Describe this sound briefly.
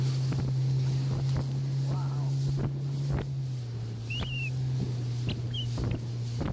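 Yamaha outboard motor on a Boston Whaler running steadily at speed, a loud low drone over the rush of water and wind.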